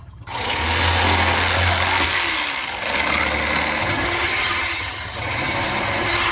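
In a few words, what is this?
electric knife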